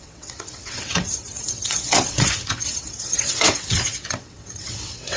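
Tarot cards being handled and laid down on a cloth-covered table: a quiet run of short taps and flicks starting about a second in.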